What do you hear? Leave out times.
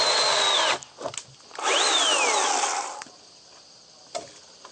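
Oregon 40V battery-powered electric chainsaw running and cutting through a log.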